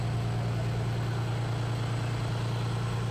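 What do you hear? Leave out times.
Fishing trawler's engine running loudly and steadily with a deep, unchanging hum, heard close from inside the hull.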